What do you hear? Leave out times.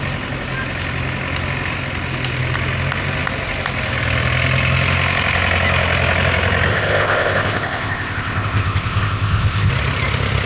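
Engines of vintage farm tractors passing one after another in a procession.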